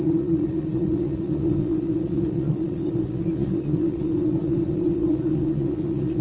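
Steady cabin noise inside an Airbus A320 taxiing with its jet engines at idle: a low rumble with one constant hum held at the same pitch throughout.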